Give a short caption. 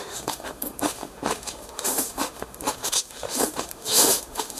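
Close-miked eating of spicy instant ramen: wet chewing, biting and crunching throughout.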